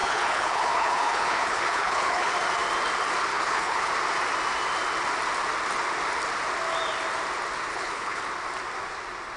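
Large audience applauding: the clapping builds about half a second in, holds, then slowly dies away near the end.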